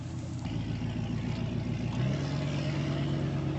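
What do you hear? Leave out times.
Tractor engine running steadily.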